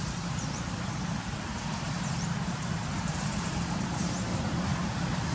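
Steady low outdoor rumble that grows slightly louder in the second half, with faint short high chirps about every two seconds.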